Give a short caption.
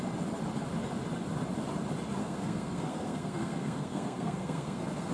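Freight train wagons, open gondola cars and a boxcar, rolling past at close range. Their wheels and bogies make a loud, steady rumble and rattle on the rails throughout.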